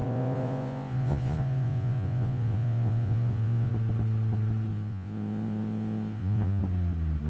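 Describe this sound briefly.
Mitsubishi Colt CZT's turbocharged 1.5-litre four-cylinder heard through the exhaust, pulling up through the gears in town. The pitch climbs in several short pulls and falls back at each gear change.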